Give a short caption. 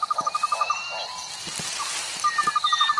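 Bush insects and birds.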